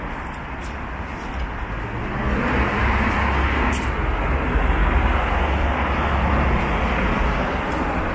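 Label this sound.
road traffic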